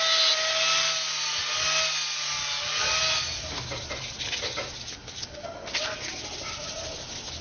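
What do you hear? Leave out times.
Angle grinder with a flap disc spinning up and grinding paint off the sheet-metal housing of a bench grinder, its motor whine over a hiss of abrasion and dipping in pitch again and again as the disc is pressed into the metal.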